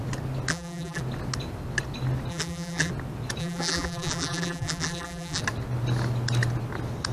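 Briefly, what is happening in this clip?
Hand caulking gun laying a bead of sealant.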